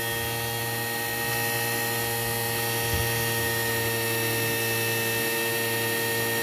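Steady electrical hum with a thin high whine from a homemade three-phase inverter driving a mains AC motor, its DC bus pushed above 300 volts.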